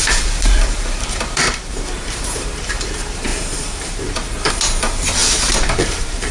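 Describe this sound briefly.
Hands fitting a replacement sustain board into an open plasma TV chassis and fastening its grounding screw: scraping and rustling with a few sharp metallic clicks.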